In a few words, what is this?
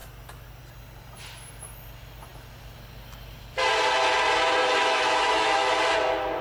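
train horn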